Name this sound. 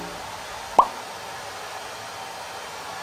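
hair dryer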